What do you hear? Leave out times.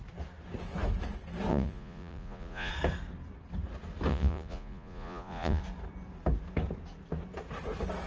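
A fiber-optic starlight headliner board being wrestled up into a car's roof by hand: irregular knocks and bumps as the board and its trim hit the roof and pillars, with scraping and shuffling in between. A steady low hum runs underneath.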